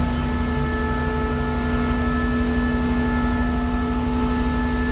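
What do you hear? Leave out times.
CSR Qishuyan SDA3 diesel-electric locomotive's engine running with a steady drone and low rumble.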